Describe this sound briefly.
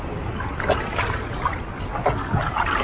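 Small waves lapping against the plastic hull of a Feelfree Nomad sit-on-top kayak, with many scattered little splashes and trickles of water.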